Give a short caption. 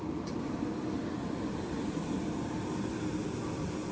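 A fire engine siren winding down.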